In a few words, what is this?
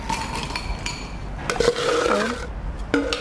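ice cubes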